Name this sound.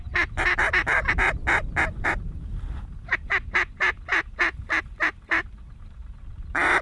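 duck call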